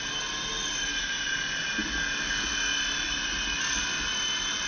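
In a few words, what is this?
toy helicopter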